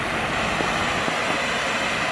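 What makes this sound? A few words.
firework fountain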